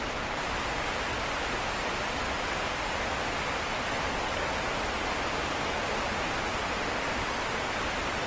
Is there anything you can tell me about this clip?
Soundscapes > Urban
WATRFall Dam with waterfall next to a water treatment facility, Lyckeby, Sweden
Recorded 18:21 08/04/25 Standing on a viewing point next to a waterfall going over a dam. This river infrastructure works as a power supply, a water source for a nearby water treatment building, and it even has a long ramp along a hill which allows fish to travel up the stream. The sound is mostly just the water cascading down, but sometimes there’s some faint traffic and bird sounds. Zoom H5 recorder, track length cut otherwise unedited.
Flow, Lyckeby, Waterfall